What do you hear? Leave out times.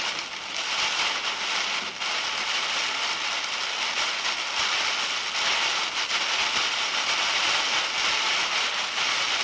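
Steady, loud hiss of 50–60 mph wind beating against a car, heard from inside the cabin, with scattered brief crackles.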